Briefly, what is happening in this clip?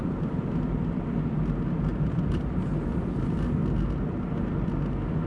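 A car's engine and tyre noise, heard from inside the car as it drives at a steady pace.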